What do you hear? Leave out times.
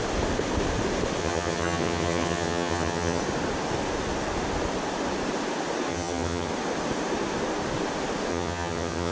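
Steady rush of river water flowing over a shallow riffle.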